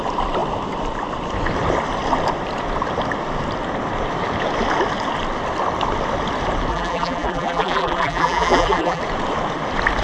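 Small estuary waves washing in over a sandy shore: a steady rush of water that swells in surges every few seconds.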